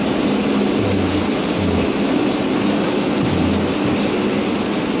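Automatic single-roll toilet paper packing machine running: a steady mechanical whir and rattle, with a low hum that swells and fades several times and a few faint clicks.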